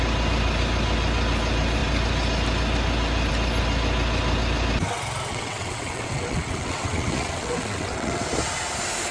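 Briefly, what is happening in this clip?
A motor vehicle running with a steady low rumble.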